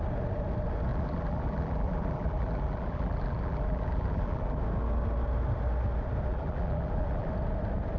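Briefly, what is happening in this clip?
Steady running noise of a moving vehicle: an even, unbroken drone of engine and road noise.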